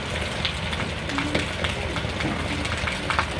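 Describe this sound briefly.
Heavy rain falling steadily, with a dense scatter of sharp drop ticks on nearby surfaces and water.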